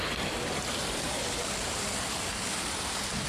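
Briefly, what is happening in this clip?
Steady rushing outdoor noise: splashing fountain water and wind buffeting the action camera's microphone.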